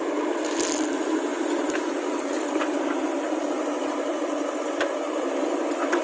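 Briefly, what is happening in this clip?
JCB 3DX backhoe loader at work: its diesel engine runs steadily under hydraulic load while the backhoe bucket scrapes and digs into dry earth.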